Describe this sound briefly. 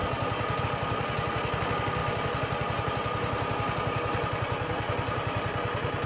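Small boat's engine running steadily at constant speed, a fast, even chugging beat with a steady whine over it.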